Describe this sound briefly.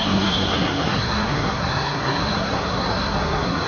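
Outdoor ambience.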